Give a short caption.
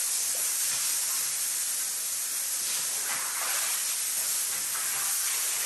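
Rubber floor squeegee pushing muddy floodwater across a tile floor: wet swishing and splashing strokes over a steady hiss, with several sharp knocks as the blade and handle hit the floor.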